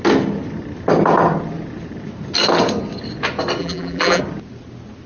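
A series of sharp metal clinks with short ringing: a steel spanner wrench working the shaft lock nut and lock washer of a Viking internal gear pump, with a tool set down on the bench.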